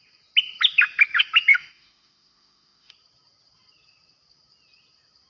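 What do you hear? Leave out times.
Caged decoy bulbul (the Thai 'dok taeng' bird) singing two short phrases of about six quick, sharp falling notes each.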